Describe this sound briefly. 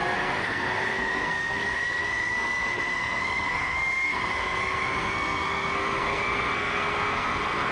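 Porsche GT3 Cup race car's flat-six engine heard from inside the cockpit, running at high revs.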